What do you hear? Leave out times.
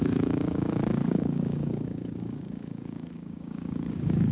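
Helicopter in aerobatic flight: a low, rapid rotor chop over the engine drone.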